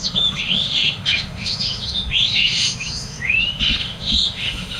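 Several birds chirping and calling in quick, overlapping high notes.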